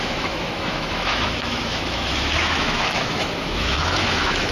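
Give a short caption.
Jeep Wrangler crawling slowly over rock, its engine a low rumble under irregular crunches of tyres grinding on grit and stone.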